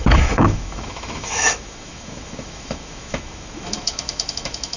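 Transmission main gear nut on a Harley-Davidson Dyna cracking loose under a breaker bar and socket: two sharp metallic cracks about a third of a second apart near the start, then a brief scrape. Near the end comes a quick run of clicking as the nut turns, which comes off crunchy rather than smoothly.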